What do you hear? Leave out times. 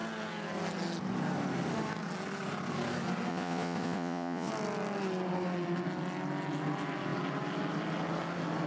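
A pack of stock cars racing together, several engines running hard at once, their pitch rising and falling as they pass and go through the turns.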